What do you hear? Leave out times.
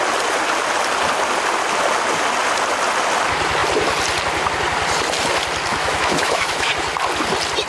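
Stream water running over rocks, with splashing and sloshing as a person wades through the shallows and turns over stones underwater.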